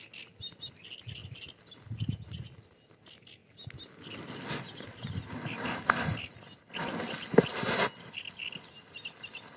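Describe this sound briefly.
Pondside ambience of short high chirps coming in quick runs, over a faint steady high tone.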